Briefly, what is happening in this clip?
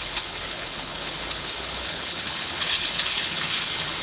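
MWCA Mini Wrap candy wrapping machine running: a steady mechanical hum and hiss with a fast, irregular stream of clicks.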